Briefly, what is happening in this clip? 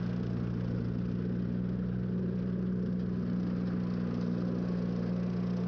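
Tractor engine running at a steady speed while driving a bush hog rotary cutter, a loud, even drone that holds unchanged throughout.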